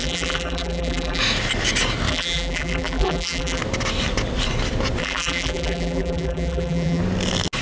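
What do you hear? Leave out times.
Irregular rustling and scraping of a towel and clothing, with handling noise on the camera, in short uneven bursts.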